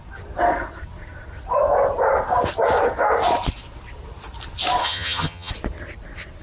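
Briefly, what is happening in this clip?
Bergamasco Sheepdog puppies at play, giving short barks and yaps in irregular bursts, with panting.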